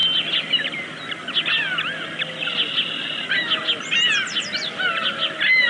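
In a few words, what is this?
bird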